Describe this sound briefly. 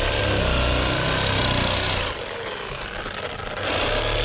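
Chicago Electric reciprocating saw cutting through a weathered wooden post, the motor whining steadily under load.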